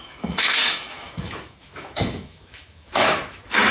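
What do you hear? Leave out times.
Clicks and knocks of a chainsaw being lifted off a crane scale's steel hook.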